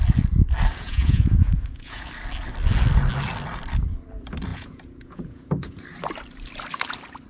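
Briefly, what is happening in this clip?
Spinning reel being cranked to retrieve the line, its gears whirring and clicking, mixed with low knocks from handling the rod and kayak.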